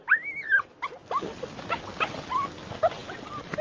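Dogs whining and yipping while digging at a burrow: one long arching whine early on, then many short high yips over the scratching and scraping of paws in loose dirt.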